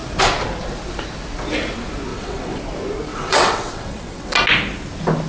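Billiard balls on a billiards table: a faint click, then the cue tip striking the cue ball about three and a half seconds in, and a sharp ball-on-ball click about a second later.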